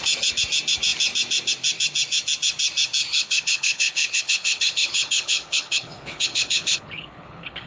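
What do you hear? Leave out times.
Budgerigar chick begging: rapid, evenly spaced high-pitched chirps repeated on and on.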